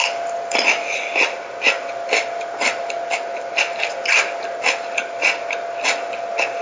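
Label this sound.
chewing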